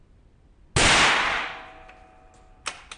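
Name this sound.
rifle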